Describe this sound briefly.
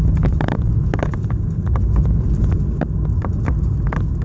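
Boeing 737-700 cabin noise during the landing rollout: a steady low rumble of the wheels on the runway and the engines, with scattered light rattles and knocks.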